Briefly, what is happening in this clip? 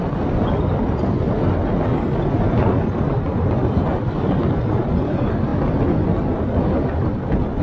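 Kia K3 driving at road speed: steady, loud tyre and road noise with wind rushing over the microphone, no engine note standing out.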